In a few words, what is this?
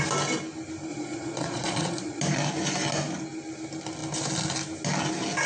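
ladle and pot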